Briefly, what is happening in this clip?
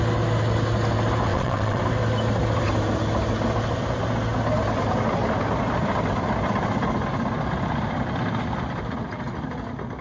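A John Deere 750J crawler dozer's diesel engine running while the machine drives on its tracks.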